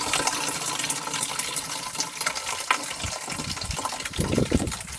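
Water pouring in a stream into a watering can, a steady splashing fill. A few louder low bumps come between about three and four and a half seconds in.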